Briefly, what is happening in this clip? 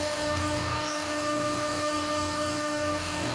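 STEPCRAFT HF500 CNC spindle running at about 18,000 rpm, driving a 1/8-inch O-flute end mill through cast acrylic: a steady high whine with a hiss of cutting underneath. The cutting noise shifts a few times as the bit changes direction, and a low regular pulsing runs beneath it.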